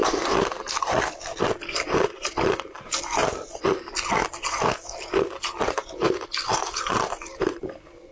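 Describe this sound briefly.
Close-miked crunching and chewing of shaved ice and ice chunks: a dense, irregular run of sharp crackling bites.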